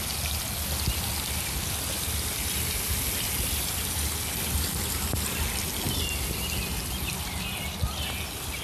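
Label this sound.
irrigation water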